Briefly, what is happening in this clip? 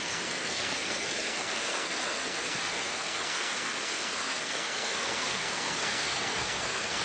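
Heavy storm rain pouring down, a loud steady rush that does not let up.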